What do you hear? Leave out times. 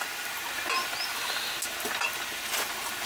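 Water poured into a hot wok of wild taro curry sizzling and bubbling steadily over a wood fire, with a few sharp clicks and knocks scattered through.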